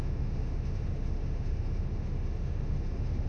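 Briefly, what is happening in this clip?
City bus standing in traffic with its engine idling: a steady low rumble heard from inside the cabin.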